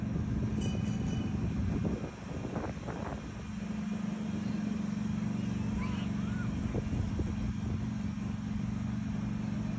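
Engine of a small ride train running steadily with a low drone as the train rolls along.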